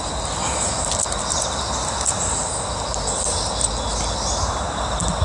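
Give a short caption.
Night insects chirping faintly and steadily.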